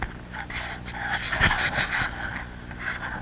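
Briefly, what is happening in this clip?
Crows giving harsh alarm calls, scolding an intruder near their nest, over footsteps snapping and brushing through dry undergrowth.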